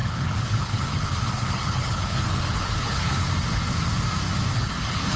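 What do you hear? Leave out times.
Motorcycle engine idling close by, amid the steady hum of other motorcycles and cars waiting in traffic.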